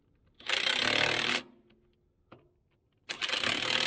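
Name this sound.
impact wrench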